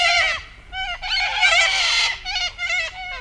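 Sulphur-crested cockatoo giving a series of harsh, raucous screeches in quick succession, with a longer run of calls about one and a half seconds in.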